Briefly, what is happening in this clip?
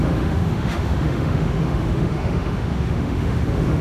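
Steady low rumble of road traffic and vehicle engines.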